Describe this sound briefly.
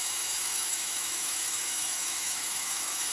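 Band sawmill blade ripping lengthwise through a long coconut-palm (glugu) log.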